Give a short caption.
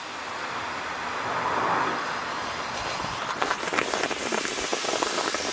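Caustic soda (sodium hydroxide) solution fizzing and hissing steadily inside a steel seat tube as it reacts with the stuck aluminium seat post, giving off hydrogen.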